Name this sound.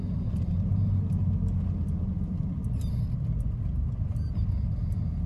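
truck engine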